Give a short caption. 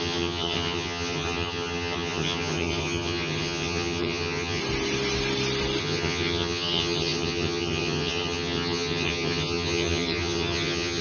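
Pressure washer (jet cleaner) running steadily, its motor giving a constant hum under the hiss of the water jet, used to clean a refrigerated showcase's condenser coils.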